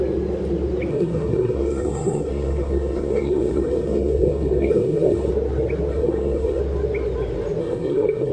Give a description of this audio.
Suburban farm with a warm climate of around 20 degrees Celsius, Peñitas village in the municipality of Puente Nacional, Santander, Colombia. With abundant flora and fauna, national road Bogota- Bucaramanga, with transit to the Atlantic coast being a life of heavy traffic and airway. There are domestic animals because it is a populated environment.